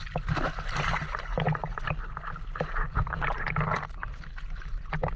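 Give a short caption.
Seawater splashing and sloshing against a camera held at the water's surface, with many short sharp splashes as swimmers lift and handle a freshly caught octopus.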